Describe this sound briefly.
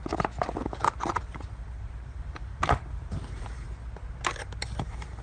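Irregular clicks, taps and rattles of plastic and metal parts of a Poulan PL3314 chainsaw's bar and chain being handled and fitted.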